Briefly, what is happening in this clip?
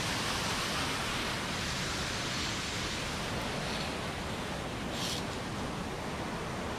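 Steady roar of a tall alpine waterfall close by, with wind buffeting the microphone and a few faint clicks.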